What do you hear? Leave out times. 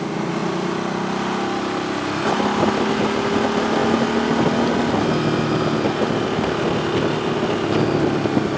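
Motorcycle engine running while riding at speed, its pitch slowly rising and falling, over a steady rush of wind.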